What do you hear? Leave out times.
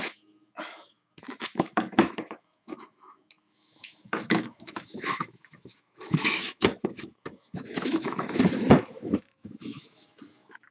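A cardboard shipping case being cut and torn open by hand.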